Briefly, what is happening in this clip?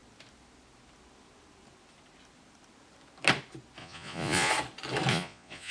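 Paper trimmer cutting black cardstock.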